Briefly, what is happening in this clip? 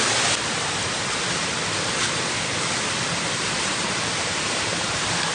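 Steady rushing water of a small forest waterfall.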